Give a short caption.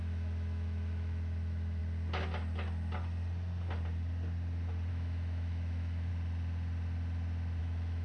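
Case CX50B mini excavator's diesel engine running steadily with a deep hum while the boom, arm and swing are worked.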